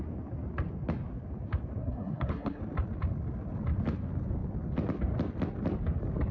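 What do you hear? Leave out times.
Aerial firework shells bursting in quick succession.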